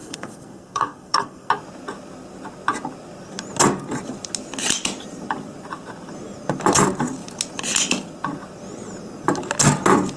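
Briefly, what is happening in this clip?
Spring-loaded desoldering pump (solder sucker) snapping repeatedly as it sucks molten solder from a chip's through-hole pins on a circuit board.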